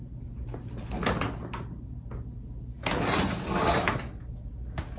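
Shower curtain being drawn open, its rings scraping along the rod in two pulls, the second longer and louder, followed by a sharp click near the end.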